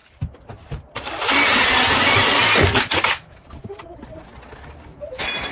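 DeWalt cordless drill running in one loud burst of about two seconds, fixing plastic cable duct to a block wall, then a brief second burst near the end.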